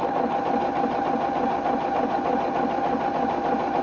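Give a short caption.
Husqvarna Viking Platinum 770 computerized sewing machine running steadily, stitching an automatic buttonhole with its sensor buttonhole foot: a steady motor tone over the fast, even rhythm of the needle.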